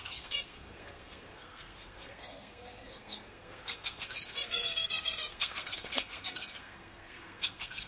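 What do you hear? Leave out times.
Baby finch chirping in quick trains of high, repeated notes.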